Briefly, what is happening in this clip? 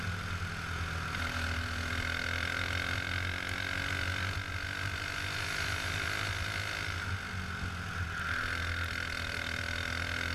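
Dirt-oval racing kart's small engine heard from on board at racing speed.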